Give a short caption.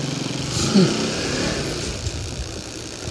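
Honda CB150R's single-cylinder engine running at low speed.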